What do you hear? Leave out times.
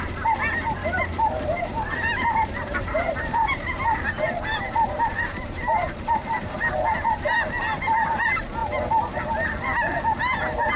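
A huge flock of snow geese calling overhead: a constant din of many overlapping high honks and yelps.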